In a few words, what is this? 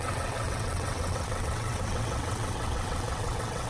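diesel engine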